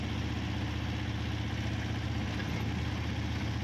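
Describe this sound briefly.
Steady engine and road noise heard from inside a vehicle driving along an open road, a constant low drone.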